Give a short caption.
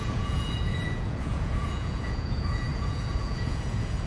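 Freight train rolling around a tight curve: a steady low rumble of the cars with thin, high steel-wheel flange squeal in several held tones that fade and return.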